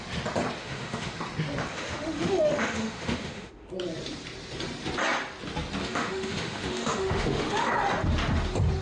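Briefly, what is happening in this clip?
Small children's voices and squeals over scattered light clicks and clatter of plastic Lego parts and baby-food caps on a hardwood floor.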